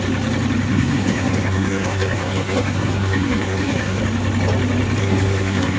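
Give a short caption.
Massey Ferguson 240 tractor's three-cylinder diesel engine running steadily while driving.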